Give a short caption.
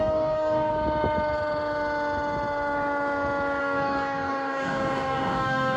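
Fire engine's mechanical siren winding down, its pitch falling slowly and evenly.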